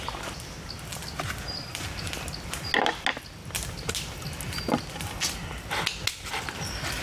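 Sharp knocks and taps of a whole raw chicken being handled and set down on a plastic plate on a wooden board: a quick cluster about three seconds in, then single knocks every half second or so. Faint short high chirps sound between them.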